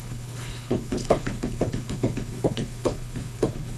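A man's stifled laughter: a run of short, soft puffs of breath, about three or four a second.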